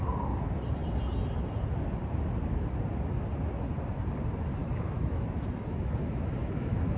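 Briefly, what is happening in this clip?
Steady low rumbling background noise.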